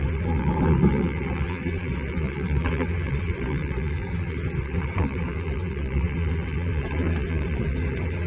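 Diesel engine of a Caterpillar hydraulic excavator running steadily while it knocks down a building wall, with a few faint knocks from the breaking masonry.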